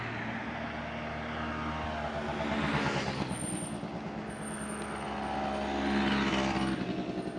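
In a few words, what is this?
motor scooter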